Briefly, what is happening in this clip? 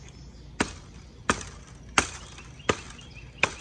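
Skachet hatchet blade on a green-wood stick handle chopping into branches.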